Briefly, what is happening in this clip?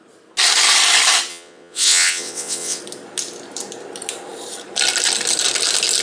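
A sesame seed shaker rattles lightly in quick repeated clicks over a plate.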